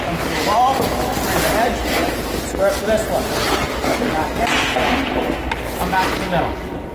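Goalie's skate blades pushing and stopping on the ice, with a few sharp scrapes: the strongest just after the start, about half a second in, and about four seconds in. Voices talk in the background.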